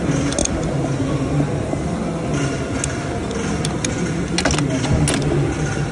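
Metal hand tools, a socket and spanner, clinking against the exhaust nuts while a catalytic converter is refitted: several sharp clinks, the loudest about four and a half seconds in, over a steady low hum.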